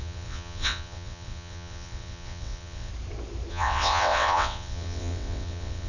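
Water splashing briefly at a bathroom sink, wetting down between shaving passes, about three and a half seconds in. Before it come a few faint clicks, over a steady low hum.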